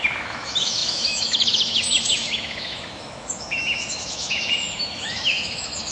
Soundscapes > Nature
Forest atmosphere (localization Poland)
environmental, nature, soundscape, ambient, ambience, birds, calm, peaceful, natural, field-recording, atmosphere, wild, outdoor, European-forest, background, rural, forest, Poland, birdsong